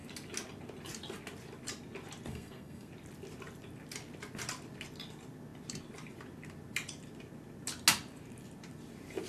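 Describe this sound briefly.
A plastic fork scraping and tapping in an aluminium foil takeout tray of stir-fry noodles, making scattered clicks and light crinkles.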